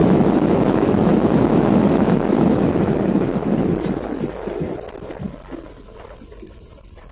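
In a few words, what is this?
jet engine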